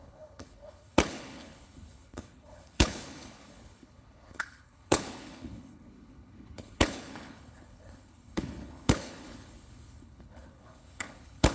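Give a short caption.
Aerial fireworks bursting overhead.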